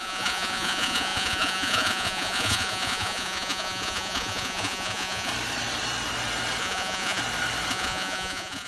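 Robot vacuum cleaner running steadily, a motor hum and brush noise with a low, even pulse.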